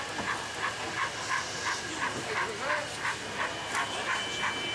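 Model LMS steam tank locomotive chuffing steadily at about three beats a second as it hauls a goods train slowly along the layout.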